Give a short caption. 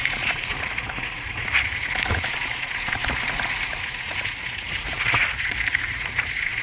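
Mountain bike tyres crunching over a loose gravel road while riding: a steady crackling noise full of small clicks from the stones under the wheels.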